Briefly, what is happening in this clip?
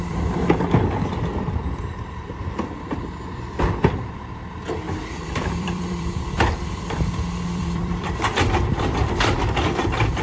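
Rear-loader garbage truck's diesel engine running while trash carts are tipped into the hopper, with many knocks and clatters of carts and trash.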